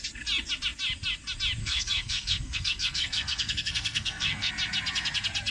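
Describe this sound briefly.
A flock of sparrows chirping, many rapid overlapping high chirps that never let up.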